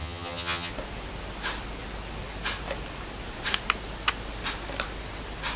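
BaByliss PRO hair crimper clamping strands of hair: faint short clicks and crackles, about one a second, with a quick cluster of three near the middle.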